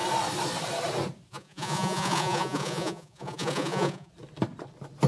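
A 4-inch hole saw on a power drill cutting through the plastic wall of a sump basin. Two long rasping cuts with a short pause between them, then a few short bursts and clicks near the end.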